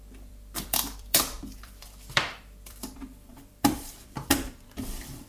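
Adhesive tape being laid and pressed down over the slotted bass-side cover of a chromatic button accordion: a string of sharp clicks and taps on the hard cover, with a short rustle of tape near the end.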